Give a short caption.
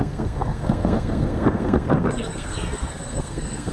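Gusty wind buffeting the camera microphone, loud and uneven.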